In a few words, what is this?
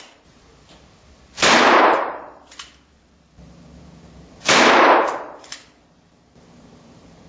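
revolver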